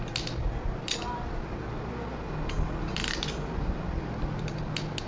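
Hexagonal ratchet crimping pliers being squeezed shut. The ratchet pawl clicks notch by notch, a few scattered clicks at first, then several quick clicks near the end as the tool locks fully closed.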